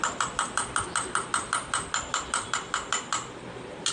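Small toy spoon clinking against the inside of a miniature metal toy cooking pot in quick, even strokes, about five a second, each with a short metallic ring, as in play stirring; the strokes stop near the end, followed by one last tap.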